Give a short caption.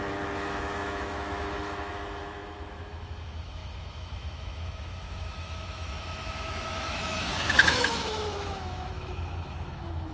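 Small motorcycles racing along a road.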